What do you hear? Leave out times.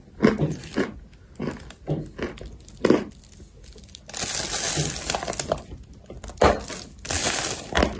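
Close-miked biting and chewing of a large chunk of edible chalk.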